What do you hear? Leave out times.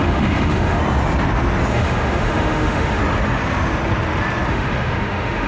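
Street traffic with an articulated city bus passing close by, its engine and tyres making a steady rumble.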